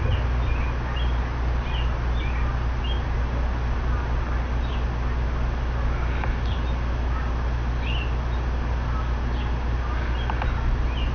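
Steady low electrical hum and hiss from a computer microphone, with faint bird chirps scattered throughout and a couple of sharp clicks from a computer mouse.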